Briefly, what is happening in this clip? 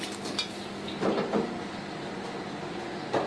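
Metal ladle knocking and scraping against a plate as food is served, a few separate clinks over a steady kitchen hum.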